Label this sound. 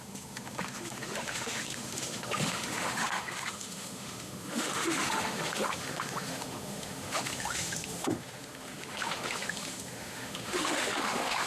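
kayak paddle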